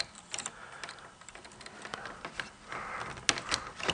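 Light, scattered clicking and rustling of small wires and insulated spade connectors being handled and pushed onto the prongs of a rocker switch panel, with a few sharper clicks near the end.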